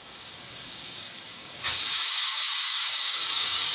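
Steam locomotive BR Standard Class 4MT 4-6-0 No. 75078 releasing steam from its open cylinder drain cocks. A faint hiss builds, then a loud, steady hiss starts suddenly about two seconds in.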